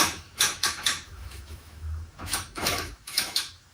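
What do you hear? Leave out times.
Adjustable dumbbells being handled in their floor cradles: an irregular run of sharp plastic-and-metal clicks and clacks from the weight plates and selector mechanism.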